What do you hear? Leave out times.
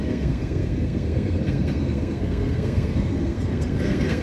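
Freight train of gondola cars rolling past at a steady speed: a continuous low rumble of steel wheels on rail, with a few faint clicks.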